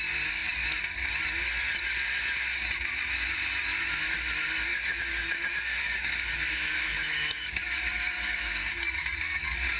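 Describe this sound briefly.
Off-road race buggy engine running hard, its revs rising and falling again and again through shifts and corners, with a steady rush of wind and dirt-road noise.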